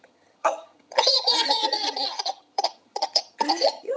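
Eight-month-old baby laughing: a short burst about half a second in, then a long run of rapid, high-pitched laughter lasting about a second, then a few shorter bursts near the end.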